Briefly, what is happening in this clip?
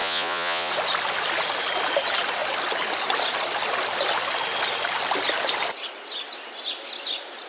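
Small birds chirping repeatedly.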